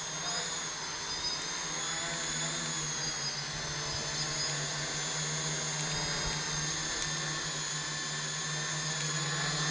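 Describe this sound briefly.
Quadcopter with MS2216 900kv brushless motors and 10x4 wooden props hovering: a steady buzzing hum with a high motor whine whose pitch wavers as it is flown.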